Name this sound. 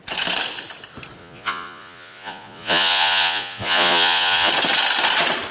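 ratchet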